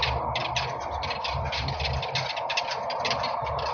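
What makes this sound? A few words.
bird flock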